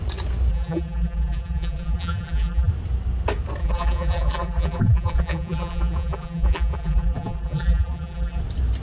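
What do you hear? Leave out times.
Small screwdriver driving screws back into a laptop's aluminium bottom cover: faint, scattered light clicks and ticks of the driver tip on the screws and metal.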